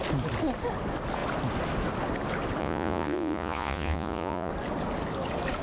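Sea surf sloshing and splashing right around a camera held at the water's surface, a dense, steady churning of water.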